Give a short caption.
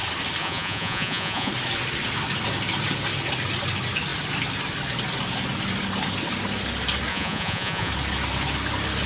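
Steady rush of running water, even and unbroken.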